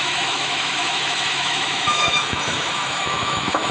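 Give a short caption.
Band sawmill running steadily and sawing a red meranti log, a continuous high mechanical whine and rasp of the blade in hardwood.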